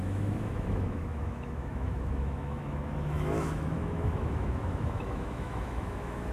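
Car engine and road noise heard from inside the moving car: a steady low drone, with a brief hiss about three and a half seconds in.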